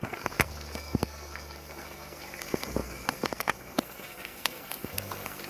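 Chicken pieces and whole tomatoes frying in oil and garlic-ginger liquid in a karahi, bubbling steadily with frequent sharp crackles and pops, over a low hum.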